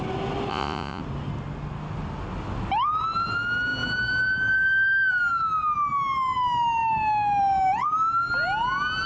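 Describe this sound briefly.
Fire engine pulling out with its engine running.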